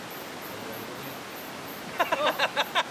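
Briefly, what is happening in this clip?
Steady rush of river water.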